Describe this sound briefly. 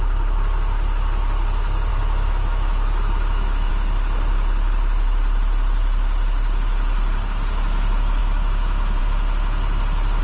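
MaxxForce DT inline-six diesel of an IC CE school bus idling steadily, heard from inside the driver's cab.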